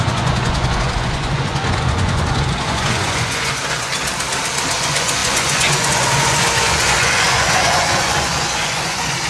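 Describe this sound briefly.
LEGO 7750 steam engine's 12-volt train motor running, with its wheels rattling along the track, swelling and fading several times as the train passes close by and moves away.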